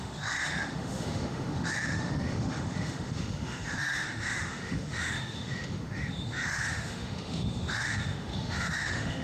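Crows cawing repeatedly, about a dozen harsh calls spread through the stretch, several coming in quick runs of three or four.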